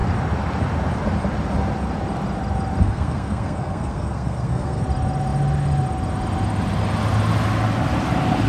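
Distant outdoor tornado warning siren sounding a faint, steady tone that fades and swells, growing stronger near the end, over a low rumble of outdoor background noise.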